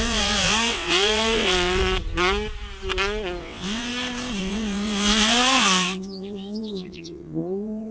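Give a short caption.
5-inch FPV racing quadcopter's motors and propellers whining, the pitch rising and falling with each throttle change.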